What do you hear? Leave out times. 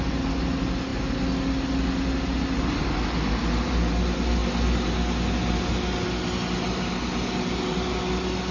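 West Midlands Railway Class 172 diesel multiple units. Early on a unit runs away with a fading rumble.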